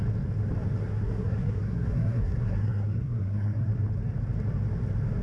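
Wind rushing over the microphone of a camera on a moving road bicycle, with tyre noise from the asphalt: a loud, steady low rumble.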